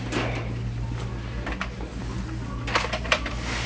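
Plastic toy blasters being handled: a few light knocks and clicks, near the start and again about three seconds in, over a steady low hum.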